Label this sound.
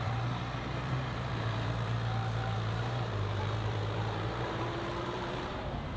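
tractor engine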